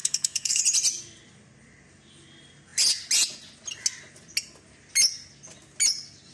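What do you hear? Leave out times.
Lovebirds calling loudly.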